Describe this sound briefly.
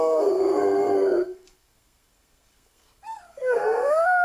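Rottweiler howling.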